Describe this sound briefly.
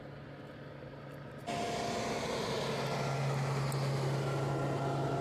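Passing motorboat's engine droning steadily on the river.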